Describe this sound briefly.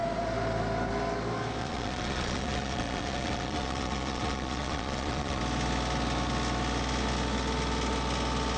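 TYM 2515 compact tractor's diesel engine running steadily while hauling hay bales.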